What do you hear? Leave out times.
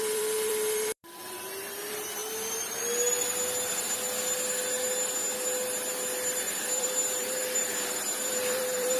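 Kessler K-9998 cordless stick vacuum's motor running with a steady high whine.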